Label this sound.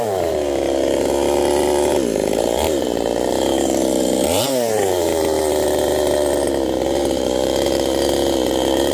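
chainsaw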